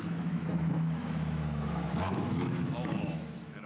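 Lamborghini Huracán EVO Spider's V10 engine as the car drives past. The engine note holds steady at first, rises in pitch about halfway through, then fades near the end.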